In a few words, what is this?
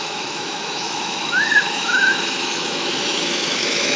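vehicle engine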